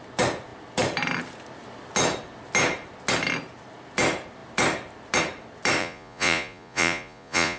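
Hand hammer striking hot quarter-inch round steel bar on an anvil, drawing it out: a steady run of blows about two a second, each with a short metallic ring, with a brief pause around one and a half seconds in.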